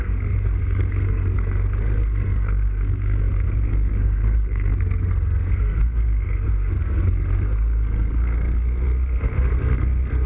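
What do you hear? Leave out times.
ATV engine running steadily while the quad is ridden along, a loud, unbroken low drone.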